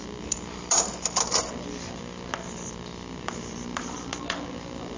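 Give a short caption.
Chalk tapping and scraping on a blackboard as lines are drawn: scattered sharp clicks.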